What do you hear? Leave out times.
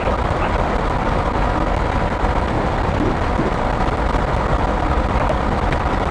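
Wheel loader's diesel engine running steadily, with heavy wind noise buffeting the microphone.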